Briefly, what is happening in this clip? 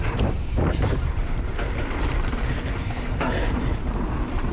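Mountain bike being ridden: a steady low rumble of tyres and wind on the microphone.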